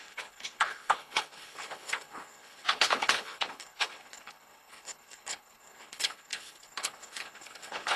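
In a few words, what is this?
knocking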